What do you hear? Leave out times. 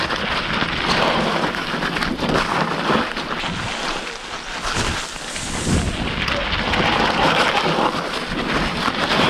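Mountain bike rolling fast down a loose gravel and stone trail: a continuous rushing crunch of tyres over the stones, with irregular clatter and knocks from the bike over the rough ground.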